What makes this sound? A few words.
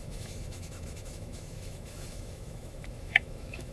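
charcoal drawing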